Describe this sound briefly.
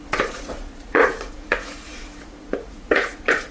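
A kitchen utensil clinking and scraping against a mixing bowl as thick cheesecake mixture is transferred into a mold. There are irregular knocks and taps throughout.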